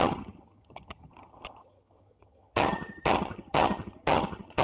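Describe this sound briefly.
Glock 34 9mm pistol firing in rapid strings.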